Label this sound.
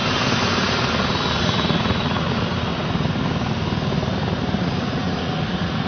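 helicopter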